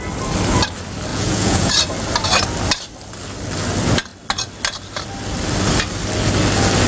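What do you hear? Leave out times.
A spoon stirring and scraping drumstick pieces in coconut masala around a brass kadai over a gas flame, with the curry sizzling.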